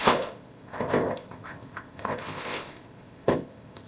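Handling noises from picking up and moving equipment: a sharp knock just after the start, then a few softer knocks, a short scraping rustle, and a click near the end.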